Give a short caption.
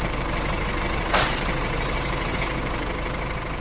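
Tractor engine running steadily with a low, even rumble.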